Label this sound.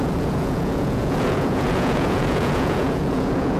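balloon burner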